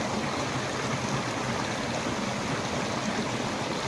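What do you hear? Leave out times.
Water of a small stream flowing and trickling over rocks, a steady splashing that stays even throughout.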